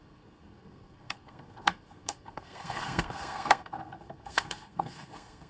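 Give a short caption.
Tonic paper trimmer cutting a sheet of card: a few sharp clicks.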